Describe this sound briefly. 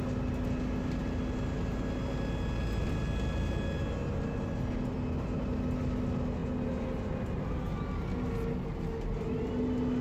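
Dennis Trident double-decker bus on the move, heard from inside the passenger saloon: the engine and transmission run with a steady whine over a low rumble.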